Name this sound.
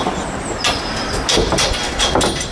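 construction work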